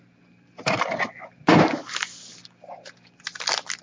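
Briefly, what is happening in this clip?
Plastic wrapping of a trading-card box and its packs crinkling and tearing in bursts as gloved hands open the box and pull out the packs.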